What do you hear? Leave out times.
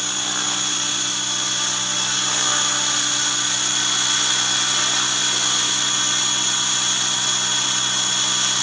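Small remote-controlled copter's motors and rotors whining steadily as it hovers low: a high whine over a lower buzz. It grows gradually louder.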